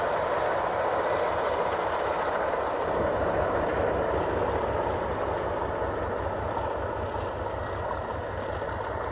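Distant steam-hauled train of LMS Black 5 locomotive 44871 and its coaches drawing away. A steady rumble slowly fades, with a low steady engine hum underneath.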